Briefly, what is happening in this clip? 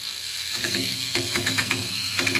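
Dremel rotary tool with a tungsten carbide bit running at a high whine and cutting into the steel lid of a 20 mm ammo can, working out from a drilled pilot hole.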